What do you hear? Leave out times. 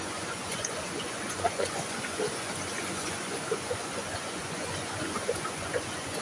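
Creek water running steadily, with scattered small splashes and drips.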